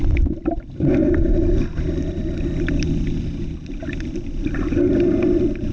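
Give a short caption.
Muffled underwater sound picked up by the microphone of a submerged Olympus Tough waterproof camera.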